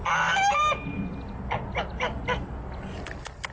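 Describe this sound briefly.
Geese honking.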